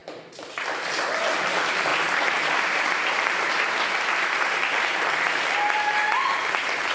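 Audience applauding and cheering, coming in suddenly about a second in and then holding steady.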